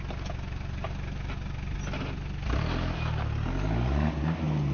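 Toyota 4Runner's 1KZ turbo-diesel, converted to mechanical injection, pulling the truck at low speed up a rocky climb; it gets louder about three seconds in as the revs rise, with scattered clicks of stones under the tyres.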